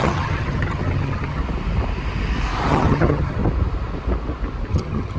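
Wind buffeting the microphone: a loud, heavy low rumble with two gusty swells, about half a second and two and a half seconds in.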